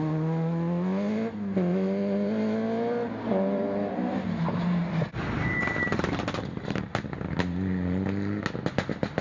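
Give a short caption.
Rally car engines at high revs, pitch climbing and dropping through quick gear changes as the cars pass.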